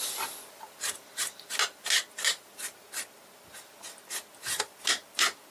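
Serrated knife scraping the charred, steamed skin off a roasted green chili pepper on a cutting board: about a dozen short, scratchy strokes, roughly two a second.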